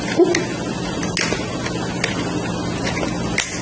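Small clicks and taps of plastic LEGO EV3 parts and a connector cable being handled, with a few sharper ones about half a second, a second and a half, and three and a half seconds in.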